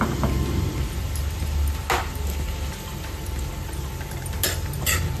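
Metal spatula stirring pineapple pieces and coconut gravy in a kadai, with several sharp clinks of the spatula against the pan, the loudest about two seconds in and two more near the end, over a low steady rumble.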